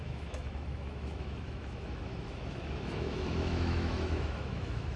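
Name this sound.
traffic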